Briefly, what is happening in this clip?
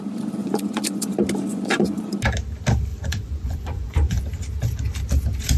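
Scattered light clicks and taps of a precision screwdriver and gloved hands handling the plastic body of a Nikon D90 DSLR as it is taken apart.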